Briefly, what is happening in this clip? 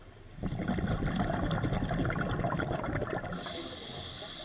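Scuba diver breathing through a regulator underwater: a short high hiss on each inhale alternating with a longer rush of bubbling exhaust bubbles on each exhale, about five slow, even breaths. It is heard through a GoPro's waterproof housing.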